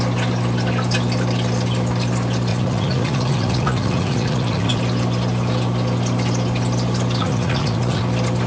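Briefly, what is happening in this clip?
A steady low electrical hum, unchanging throughout.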